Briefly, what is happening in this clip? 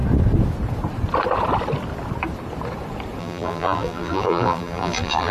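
Low wind-like rumble on the microphone with scattered knocks and rustles of gear being handled aboard a small fishing boat.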